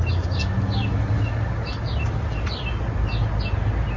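Small birds chirping, a scatter of short falling chirps two or three times a second, over a steady low rumble.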